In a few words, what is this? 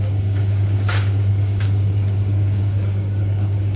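refrigerator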